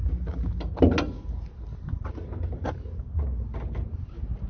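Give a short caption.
A car hood being unlatched and raised: a string of sharp metallic clicks and clunks from the latch and hood.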